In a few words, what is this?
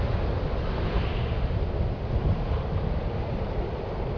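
wind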